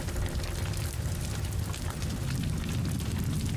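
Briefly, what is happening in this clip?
Heavy rain falling on a burning car, with many small ticks over the steady low rumble of the fire.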